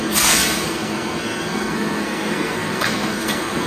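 New York City Subway R188 train on the 7 line rolling to a stop at the platform, its motors humming steadily. A sharp hiss of air brakes comes about half a second in, and two short clicks come near the end.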